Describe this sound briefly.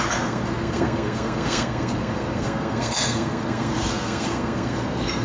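Scattered light knocks and clicks of a long wooden rolling pin against a wooden worktable as a large sheet of udon dough is unrolled and rolled back onto it.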